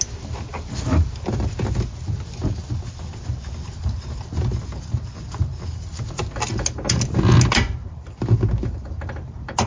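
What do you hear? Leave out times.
Vice grips (locking pliers) clicking and clinking against a hose clamp and the surrounding metal as they are worked onto the clamp of the lower radiator hose.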